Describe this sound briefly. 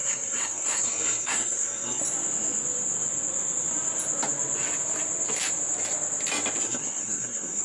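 A table knife scraping and tapping across slices of toast in short, irregular strokes as a spread is put on them. A steady high-pitched tone runs underneath.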